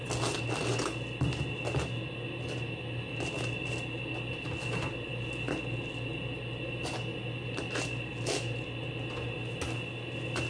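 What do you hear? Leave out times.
Cling film crinkling and rustling as round loaves of whole-wheat bread are set down and stacked on it, with a few sharp taps.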